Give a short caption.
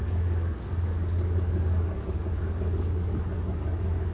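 A boat's engine running with a steady low drone, rising and dipping slightly in level.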